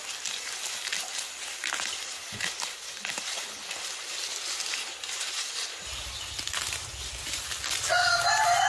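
A rooster crows near the end: one long call of about two and a half seconds. Before it, faint rustling and snapping of weeds being pulled from soil by hand.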